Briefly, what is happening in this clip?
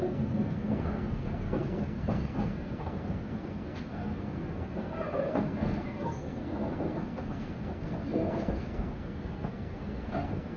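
JR 189 series electric train heard from inside the passenger cabin while running: a steady rumble of wheels on rail, with the clickety-clack of rail joints and scattered clicks.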